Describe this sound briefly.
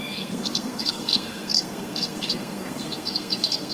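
Several wild birds singing and calling over a steady low background, with scattered chirps and whistles.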